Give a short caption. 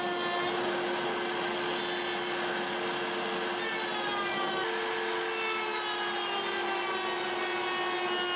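A router in a router table running steadily, its small drawer lock bit cutting half-inch drawer stock, with a strong steady hum and a whine over it.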